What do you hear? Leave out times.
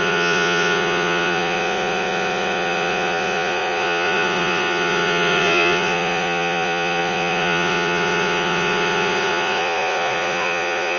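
RC VLV 360 scale excavator's hydraulic pump running with a steady whine.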